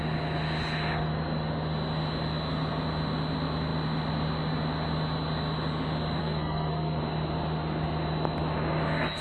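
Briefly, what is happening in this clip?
Machinery of a dog food extrusion production line running: a loud, steady mechanical drone.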